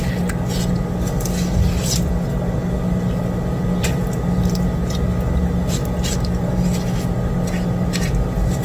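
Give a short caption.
A spoon spreading raw green chilli sambal over grilled chicken on a plate: scattered soft clicks and scrapes of the spoon against the food and plate, over a steady low hum.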